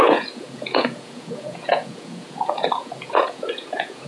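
Close-miked chewing of dry baked cornstarch brick: a series of short crunches, roughly one a second, with quiet gaps between.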